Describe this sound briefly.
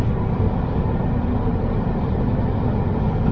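A car driving along the road.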